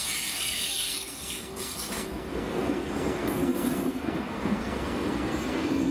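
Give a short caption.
Thalys high-speed trainset running slowly through curves and pointwork, its wheels squealing in high tones over a steady low rumble.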